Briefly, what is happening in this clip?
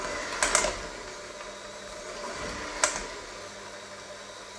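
Electric hand mixer running steadily.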